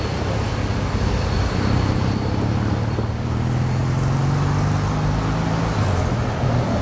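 Diesel-electric locomotive running at the end of a passenger train as it moves off: a steady low engine hum that rises in pitch about halfway through.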